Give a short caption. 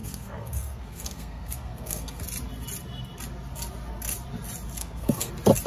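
Kitchen knife slicing through a red onion held in the hand: a run of short, crisp cuts.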